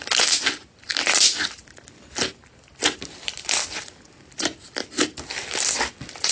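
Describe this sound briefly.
Hands pressing, spreading and stretching glossy slime with small beads mixed in, giving irregular wet crackles and squelches.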